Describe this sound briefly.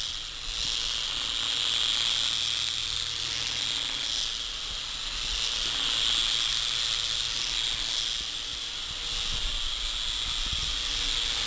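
Small electric remote-control helicopter in flight: its motor and rotor blades give a steady high whine and buzz, the pitch wavering a little as it moves around.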